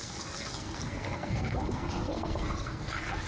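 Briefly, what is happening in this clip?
Footsteps squelching on wet, muddy ground after rain, in an uneven run of soft thuds and scuffs.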